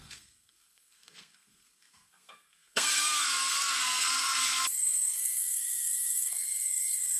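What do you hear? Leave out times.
Air-powered rotary polisher with a small wool pad buffing a stainless-steel muffler with 3M compound.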